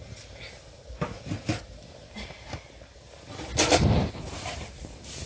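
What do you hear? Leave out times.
Scattered clinks and knocks of dishes and pots being handled, coming at irregular intervals, with a couple of brief bits of speech.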